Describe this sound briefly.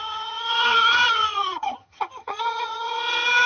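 A baby crying: a few short whimpers.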